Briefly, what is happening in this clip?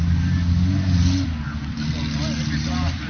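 Suzuki SJ four-wheel drive's engine revving through a mud course, its note rising and falling as the driver works the throttle.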